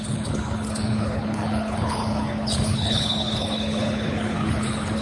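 Basketball bouncing on a gym floor: scattered thumps over a steady low hum, with a thin high tone lasting about a second just past the middle.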